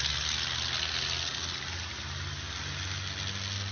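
Racing trucks' big diesel engines running hard as they pass close by, a deep engine note that shifts in pitch. A strong hiss rides over the engines in the first half.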